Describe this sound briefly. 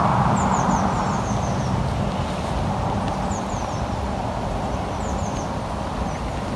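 Lakeside ambience.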